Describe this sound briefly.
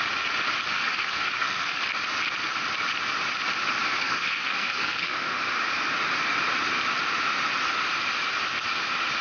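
Bicycle being ridden.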